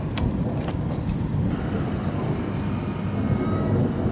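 Distant thunder rumbling low and steadily after a lightning strike, swelling slightly toward the end, with a few faint clicks in the first second or so.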